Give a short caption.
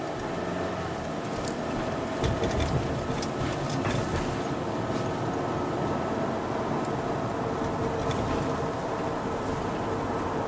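Inside a moving car.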